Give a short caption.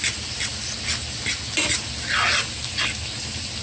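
Minced garlic and onions sizzling as they sauté in melted butter and oil in a pan, with a spoon scraping and tapping against the pan now and then as it is stirred constantly.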